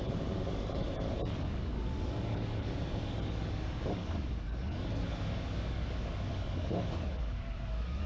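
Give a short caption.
Yamaha R1 inline-four engine through a Graves aftermarket exhaust, slowing for a stop with its pitch swinging down and up several times.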